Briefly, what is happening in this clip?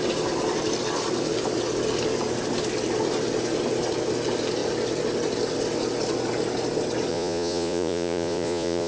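Water running steadily through a hose into a bucket, with the even hum of an electric water pump running under the rush.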